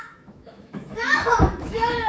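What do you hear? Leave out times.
Boys' voices exclaiming and laughing.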